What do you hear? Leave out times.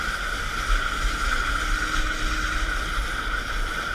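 Working boat under way at sea, its machinery running with a steady high whine.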